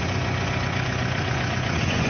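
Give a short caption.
Compact tractor engine running steadily while the tractor drives across a worked field.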